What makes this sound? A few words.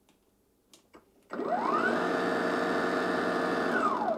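dethatcher motor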